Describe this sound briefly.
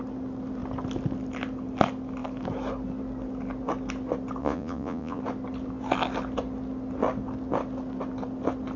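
Close-miked mouth sounds of someone eating mutton curry and rice by hand: wet chewing, lip smacks and many small clicks, with a few louder moments, over a steady low hum.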